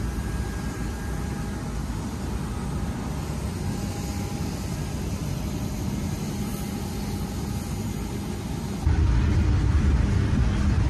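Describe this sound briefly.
Steady airport ambience: a low rumble with a faint high hiss.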